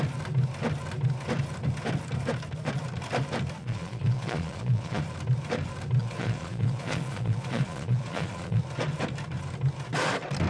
Sound effects > Objects / House appliances
Recording of my printer printing. It could be in an office. It could be at a school. It could be a high-tech sci-fi machine. Up to you! Have fun! Recorded on Zoom H6 and Rode Audio Technica Shotgun Mic.